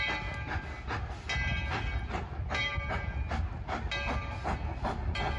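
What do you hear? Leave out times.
Narrow-gauge train running on the track: a steady low rumble of the cars with quick, repeating wheel clatter and short metallic ringing from the wheels and rails.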